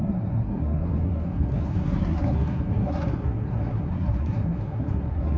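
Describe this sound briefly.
Scania L94UB city bus heard from inside the cabin: its diesel engine drones under load, and the hub-reduction rear axle whines, the whine rising in pitch as the bus gathers speed.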